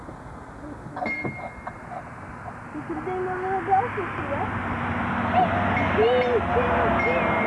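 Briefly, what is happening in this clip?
A small kiddie train ride running.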